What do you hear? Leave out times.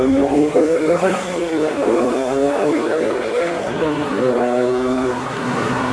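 BMW E46 M3's S54 inline-six with an aftermarket Top Speed muffler, heard inside the cabin, accelerating hard through the gears. Its pitch climbs and drops at each upshift, over two separate pulls.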